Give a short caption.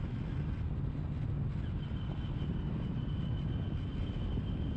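Motorcycle tricycle taxi riding steadily, its small motorcycle engine running under dense wind and road noise on the microphone.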